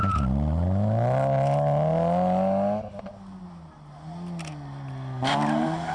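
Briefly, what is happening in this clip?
Three rally cars passing one after another through a tight corner, a Renault Clio, a Volkswagen Golf II and an Opel Kadett. Each engine revs hard, its pitch dropping into the corner and rising again as the car accelerates away.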